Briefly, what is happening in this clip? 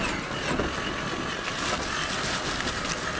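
Traxxas Summit RC truck driving over creek-bed gravel and rocks: its electric motor and gearbox whine, rising and falling in pitch with the throttle, over a steady crunching of tyres on stones.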